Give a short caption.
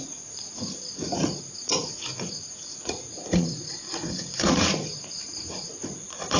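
Metal spoon clinking and scraping in a glass bowl of noodles with wafer rolls being stirred, in irregular knocks.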